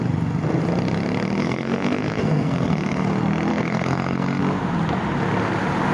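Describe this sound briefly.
Street traffic: a motor vehicle engine passing close over general road noise.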